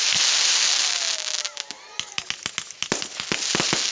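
Aerial fireworks going off: a bang, then about a second and a half of crackling as the burst breaks, then a quick run of sharp bangs, several a second.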